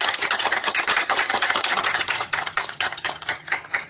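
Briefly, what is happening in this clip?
Recorded clapping and applause played from a phone held up to the microphone.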